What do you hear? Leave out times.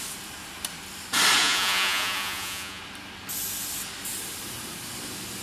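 Steel-framed glass door being swung open and shut by hand.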